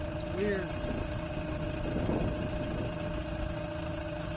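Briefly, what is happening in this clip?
Small outboard motor running at slow trolling speed, a steady hum that holds one pitch throughout.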